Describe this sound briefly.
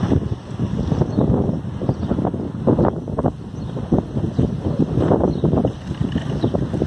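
Wind buffeting the microphone: an uneven low rumble with irregular gusts.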